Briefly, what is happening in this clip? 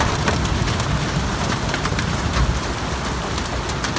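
Heavy rain pouring steadily, with a dense patter of sharp drop impacts.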